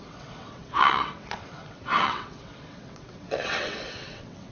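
A child's breaths as she blows through a tube to inflate the plastic launcher bag of a homemade air rocket: three breathy puffs spaced a little over a second apart, the last one longer.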